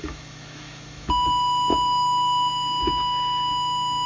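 Audio tone generator switched on about a second in, giving a steady, high-pitched test tone that is fed into the CB transmitter to set its FM deviation. A few faint clicks sound under the tone.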